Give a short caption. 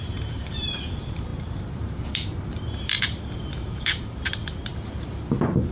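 Small sharp clicks and scrapes of a screwdriver prying at the plastic emulsion tube of a Briggs and Stratton 550EX carburetor, working its two sections apart. About half a dozen separate clicks.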